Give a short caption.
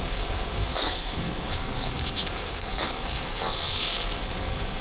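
Wild hedgehogs moving about at a feeding dish, making scattered small clicks and rustles over a steady low hiss.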